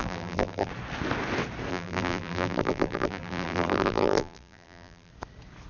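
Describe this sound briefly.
Steel truck tire chain being cinched tight with a cam-tightening tool.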